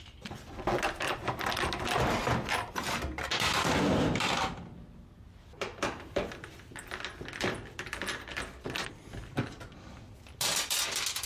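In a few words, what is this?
stove disassembly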